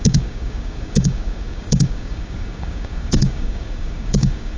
Sound effects > Objects / House appliances
MBA Space-bar Multi-take MS
Subject : A keypress from a Macbook Air M2 Keyboard. Date YMD : 2025 03 29 Location : Saint-Assiscle, South of France. Hardware : Zoom H2N, MS mode. Weather : Processing : Trimmed and Normalized in Audacity.